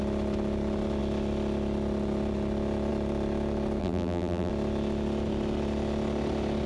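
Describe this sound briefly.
Can-Am Outlander XMR ATV's V-twin engine running at steady revs.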